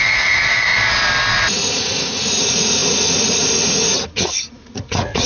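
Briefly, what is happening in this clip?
Portable band saw cutting into a steel round bar clamped in a bench vise.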